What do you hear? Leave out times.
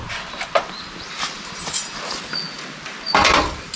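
Clatter and knocks of camp cookware being handled and set down.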